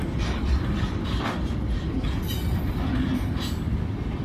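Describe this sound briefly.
Freight train hopper wagons rolling past close by.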